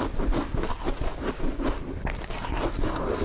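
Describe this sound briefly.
Freezer frost being bitten and chewed, a crisp, crackly crunching of many irregular bites and chews.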